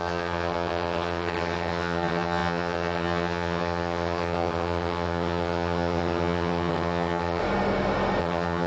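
Honda Element's 2.4-litre four-cylinder engine just started and running steadily with the air conditioning on, a constant rushing mechanical noise with a low hum under it after a brief surge at the start. The AC compressor is pulling refrigerant in through the low side as the system is charged.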